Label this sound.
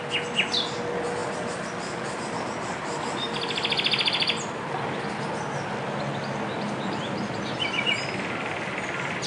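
songbird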